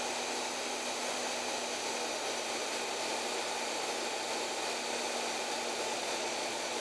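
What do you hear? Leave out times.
A 4-by-24-inch belt sander with a 120-grit belt runs steadily while the steel bevel of an old chisel is ground against it, a constant grinding hiss over the motor's hum.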